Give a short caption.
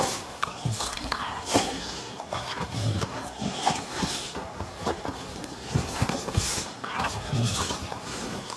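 Two pit bulls play-fighting: scuffling on the couch and clicks of mouths and teeth.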